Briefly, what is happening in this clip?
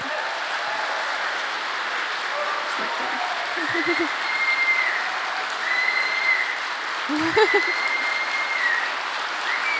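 A large theatre audience applauding.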